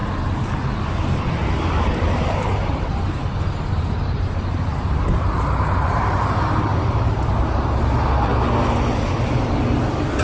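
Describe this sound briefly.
Steady low rumble of road traffic, with several slow swells as vehicles pass.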